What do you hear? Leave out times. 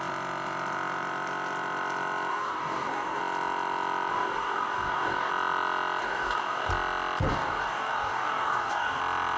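Hermaseal vacuum sealer's electric pump running steadily, drawing the air out of a plastic food bag through a clear tube.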